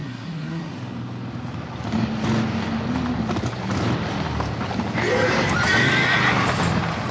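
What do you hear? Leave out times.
Motorcycle engine running.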